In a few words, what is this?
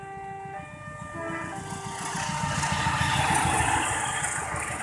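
level crossing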